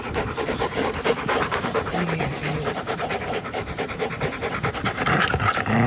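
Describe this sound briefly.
Two dogs, an American pit bull terrier and a Belgian Malinois mix, panting hard as they play-wrestle and tug on a rope toy.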